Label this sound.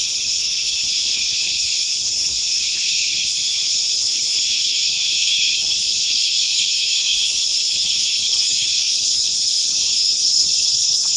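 insects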